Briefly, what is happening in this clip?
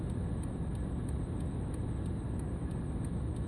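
Steady low rumble of outdoor background noise.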